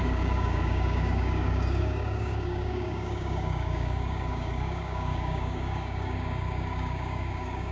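New Holland 3630 tractor's diesel engine running steadily under load while pulling a tine cultivator through field soil. It gets a little quieter about two seconds in.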